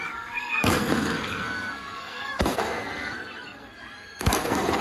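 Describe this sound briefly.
Firecrackers going off.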